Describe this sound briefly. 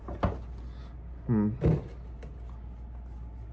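Handling of a cardboard hat box being opened and a snapback hat lifted out: a few light knocks and clicks of the box.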